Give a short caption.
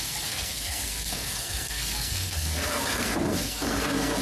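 Food sizzling over an open wood fire, a steady hiss with small crackles.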